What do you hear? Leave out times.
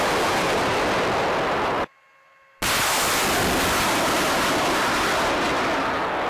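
Two rocket launches from a multiple launch rocket system.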